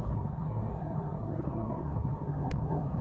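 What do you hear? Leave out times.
Inside a JR HB-E300 series hybrid diesel railcar under way: a steady low hum of the engine and running gear with rail rumble, and a thin whine that glides up and down in pitch.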